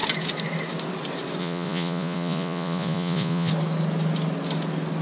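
Light scattered clicks and taps of small plastic and metal parts being handled and twisted off the nozzle end of an airless paint spray gun, over a steady low hum.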